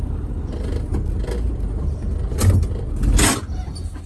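Mercedes-Benz 307D's four-cylinder diesel engine running with a low, steady rumble as the van rolls slowly over gravel, heard from inside the cab. Two short noisy rustles come near the end, the second the louder.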